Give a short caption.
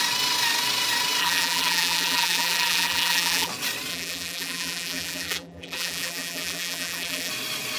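Cordless drill running with a steady whine as its bit bores through a cardboard packing corner piece, the pitch sagging slightly under load.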